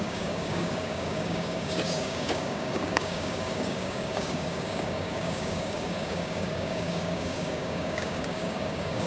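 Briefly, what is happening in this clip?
CNC router machine running: a steady whine with a constant hum beneath it, and a few faint clicks.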